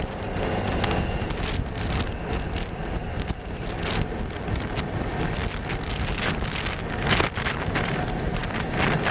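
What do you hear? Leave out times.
Steady wind buffeting the microphone over vehicle and road noise.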